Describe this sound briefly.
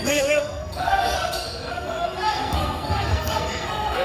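Basketball dribbled on a hardwood gym floor, with indistinct calls from players and spectators around it.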